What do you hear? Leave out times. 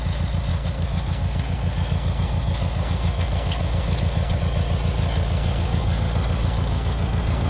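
The 18-horsepower twin-cylinder engine of a 1987 Huskee garden tractor running steadily at idle, with an even low pulse.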